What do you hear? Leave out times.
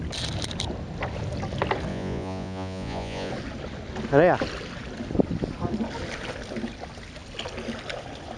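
Water sloshing around a small wooden boat as a cast net is pulled back in by hand.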